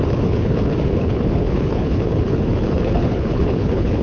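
Helicopter engine and rotor noise, a loud, steady drone.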